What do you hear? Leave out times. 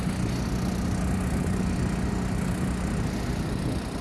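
Engines of fire engines and other emergency vehicles idling: a steady low running hum whose level jumps up and down abruptly a few times.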